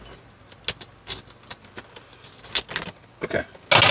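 Scissors and small cardboard milk cartons being handled as a three-pack is cut open and pulled apart: scattered short clicks and crinkling rustles, with a louder rustle near the end.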